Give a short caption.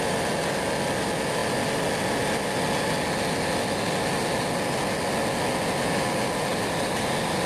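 Shop air compressor running steadily.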